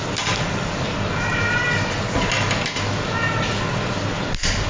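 Small scissors snipping at the plastic cord of a clothing tag, a few sharp clicks. Near the end there is a very loud sudden thump.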